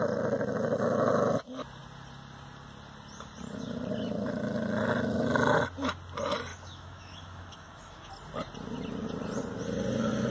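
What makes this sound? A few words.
dog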